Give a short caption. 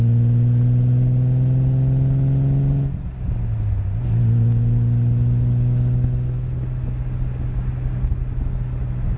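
Alfa Romeo GTV6's 2.5-litre V6 exhaust heard right at the tailpipe, accelerating hard through the gears. The engine note climbs in pitch and drops sharply at each of three upshifts.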